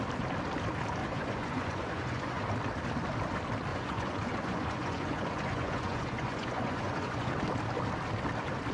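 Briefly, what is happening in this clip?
The Merced River running steadily at Happy Isles: an even, unbroken rush of flowing water.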